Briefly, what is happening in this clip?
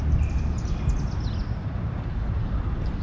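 Outdoor ambience.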